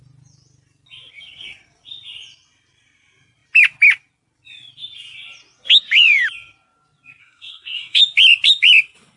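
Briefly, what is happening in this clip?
Red-whiskered bulbul calling.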